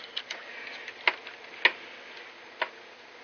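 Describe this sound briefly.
Scattered sharp plastic clicks and taps from a Dell Studio 1737 laptop's keyboard and trim as they are pressed and snapped into place by hand.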